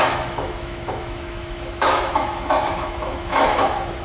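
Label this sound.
wrench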